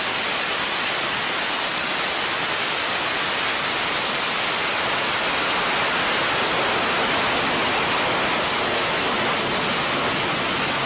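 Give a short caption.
Harrier II jump jet's Pegasus vectored-thrust turbofan running at hover power, a loud steady jet roar heavy in hiss.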